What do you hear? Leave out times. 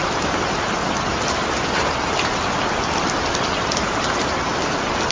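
Steady rain falling: an even hiss with sharp ticks of single drops now and then.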